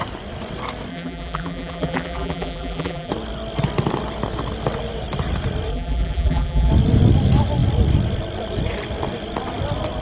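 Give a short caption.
A pony cantering on a sand arena, its hoofbeats heard over the chatter of spectators, with a faint steady high-pitched tone underneath.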